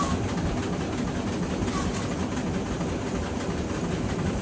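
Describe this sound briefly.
Steam train running along the track.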